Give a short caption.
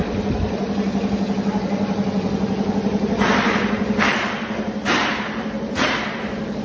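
Gulkand mixer machine running, its motor and drive giving a steady hum.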